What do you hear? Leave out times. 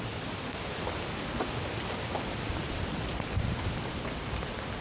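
Steady rain falling, with a few sharp drips standing out.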